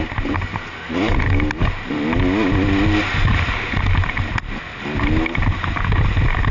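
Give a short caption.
KTM SX 250 two-stroke single-cylinder motocross engine revving up and down hard as the bike is ridden around a dirt track, with wind rumble on the helmet-mounted microphone.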